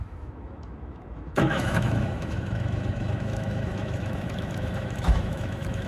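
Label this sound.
outboard motor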